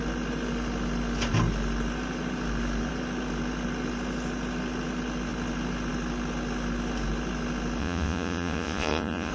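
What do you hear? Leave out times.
An engine running steadily at an even speed.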